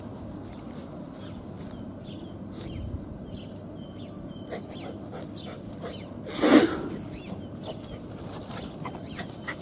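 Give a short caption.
A small Kokoni dog panting.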